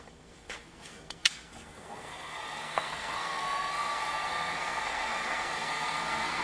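A few handling clicks, then an electric heat gun's blower starts about one and a half seconds in, builds up and runs steadily with a faint whine. It is blowing hot air onto heat-shrink tubing over a crimped wire splice to shrink it.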